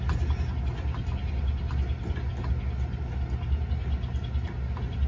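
A steady low rumble throughout, with faint scattered light clicks of a pick raking and tensioning the pins of a cheap wafer-style shed handle lock.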